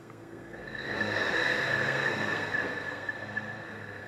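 A person breathing out long and audibly during a stretching exercise. The breath swells about a second in and fades away over the next two seconds.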